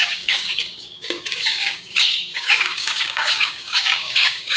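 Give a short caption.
Teflon (PTFE) thread tape being pulled off its roll and wrapped tightly around the threads of a PVC male adapter: a dense, irregular run of short squeaks and rustles as the tape stretches and the fitting turns.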